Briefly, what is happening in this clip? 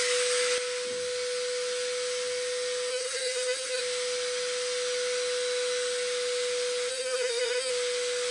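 A few light handling clicks.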